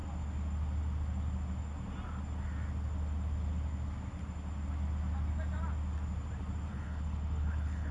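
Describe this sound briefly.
Outdoor ambience on a cricket field: a steady low rumble that swells and eases a little, with faint, distant voices of players calling now and then.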